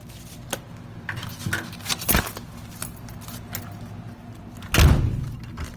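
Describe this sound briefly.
Keys jangling and clicking at a hotel room door with a brass deadbolt and lever handle.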